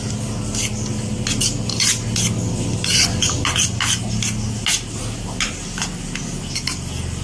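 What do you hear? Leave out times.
Spoon stirring curd raita in a stainless steel bowl.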